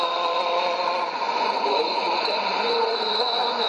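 Shortwave AM broadcast on 17870 kHz heard through a Sony ICF-2001D receiver's speaker: a voice reciting Arabic Quran verses in long held, gliding notes, the clearest in the first second, over steady static hiss.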